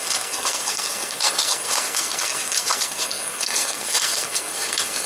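Light handling noises: pieces of a polystyrene foam plate and a drinking straw picked up and moved about on a workbench, making faint, scattered ticks, taps and scrapes.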